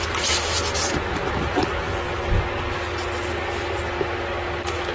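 Thin Bible-paper pages being turned by hand: a few faint rustles and soft handling noises in the first half, then only faint room tone.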